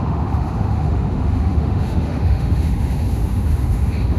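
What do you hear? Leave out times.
Highway traffic passing, a steady low rumble.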